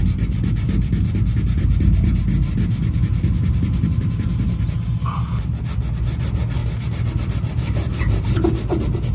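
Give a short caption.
Wet sanding by hand: 600-grit wet sandpaper on a small sanding block, steady rubbing over wet automotive paint. It is cutting down the raised tip of a paint run to level it.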